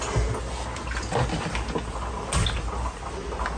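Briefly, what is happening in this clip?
A soft low thump.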